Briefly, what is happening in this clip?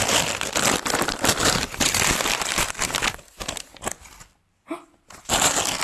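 Christmas wrapping paper being torn and crumpled as a present is unwrapped.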